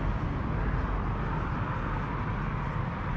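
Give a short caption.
Busy main-road traffic: a steady rush of cars and heavier vehicles passing.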